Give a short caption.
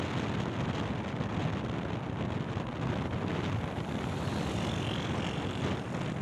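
Steady rush of wind and road noise from a moving vehicle.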